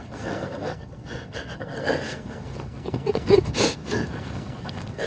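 A man breathing hard in short, irregular gasps and wheezes, excited and grinning.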